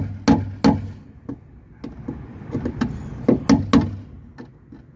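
Pliers used as a hammer, tapping a screwdriver to punch flattened rivets through a car door's inner sheet-metal panel. Three sharp taps come in the first second, a few faint ones follow, and another quick run of three taps comes about three and a half seconds in.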